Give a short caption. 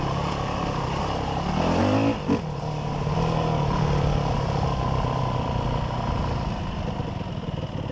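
Off-road dirt bike engine running as it is ridden over a rough gravel trail, revs rising and falling with the throttle.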